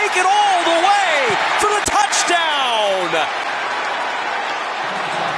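A voice shouting excitedly in high, bending cries over stadium crowd noise, with a few sharp clicks and a long falling cry about two and a half seconds in. After that only the crowd's steady noise remains.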